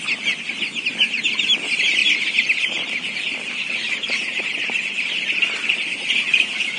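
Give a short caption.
A large flock of 16-day-old broiler chickens calling constantly: a dense mass of overlapping high-pitched peeps that never lets up.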